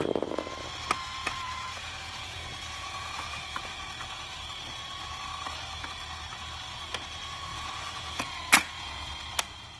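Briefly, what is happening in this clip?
Plastic toy play set and toy engines being handled: scattered sharp plastic clicks and knocks.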